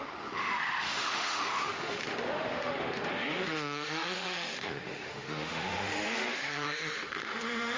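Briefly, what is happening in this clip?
Rally cars at full throttle on a tarmac special stage, engines revving up and dropping back with each gear change.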